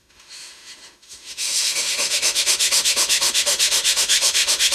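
Hand sanding a rocket's coupler tube, scuffing its outside surface so glue will bond. It starts with a little handling, then about one and a half seconds in becomes fast back-and-forth rubbing strokes, about eight a second.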